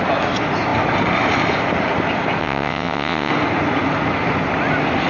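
A fishing boat's diesel engine running as the boat moves slowly, a steady drone with no change in level.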